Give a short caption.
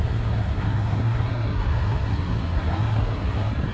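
Honda 400X's parallel-twin engine running steadily while the motorcycle is under way, with wind and road noise over it.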